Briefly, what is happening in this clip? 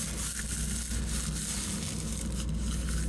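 Hands rubbing and pressing thin artist tissue paper against a gel printing plate over leaves and stems: a steady rustling of paper under the fingers, with a low steady hum underneath.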